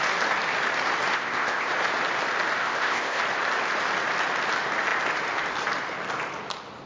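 Audience applauding, a steady clapping of many hands that fades near the end and stops about six and a half seconds in.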